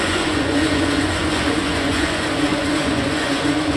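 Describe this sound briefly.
Countertop blender running steadily, its motor whirring as it purées chunks of orange into juice.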